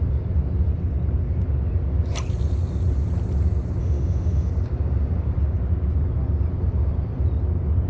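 A spinning rod cast: about two seconds in, a sharp swish, then a high hiss of line running off the reel that stops about two and a half seconds later. Under it, a steady low rumble throughout.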